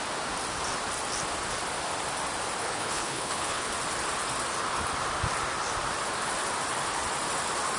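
Insects chirping in a high, steady band that flickers in short pulses, over a steady hiss.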